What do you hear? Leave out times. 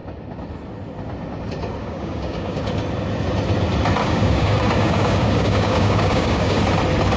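Yellow Anpanman-liveried Nanpu limited express diesel train passing.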